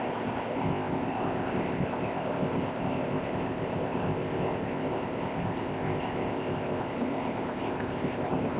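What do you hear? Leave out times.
Shallow, rocky mountain river rushing over stones: a steady, even rush of water.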